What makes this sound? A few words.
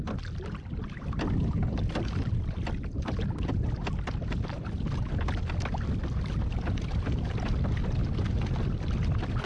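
wind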